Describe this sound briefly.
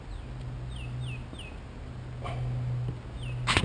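A songbird giving short down-slurred whistles in groups of two or three, over a low steady hum.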